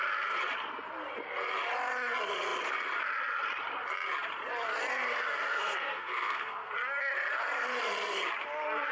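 Lions roaring and growling, several calls overlapping without a break, each rising and then falling in pitch.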